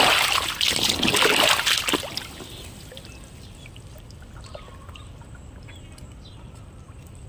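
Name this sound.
water splashing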